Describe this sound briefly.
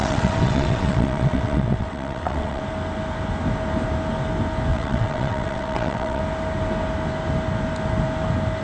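A locomotive-hauled train of double-deck passenger coaches running past on the track.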